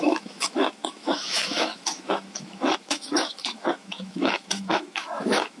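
Close-up chewing and crunching of a mouthful of matcha-dusted ice, in a rapid, irregular run of crisp crunches several times a second.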